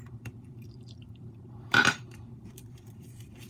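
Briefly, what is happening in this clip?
Wooden stick stirring a thick powder-and-water mix in a paper cup, a faint scraping.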